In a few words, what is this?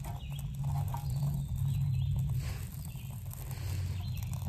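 wood fire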